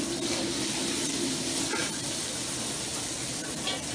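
Commercial wok range running: a steady, loud rushing of its gas burners and running water. A ladle clinks lightly against the wok a couple of times near the end.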